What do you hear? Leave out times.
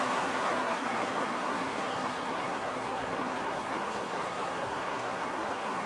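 Steady hiss and rumble of road traffic on an elevated expressway.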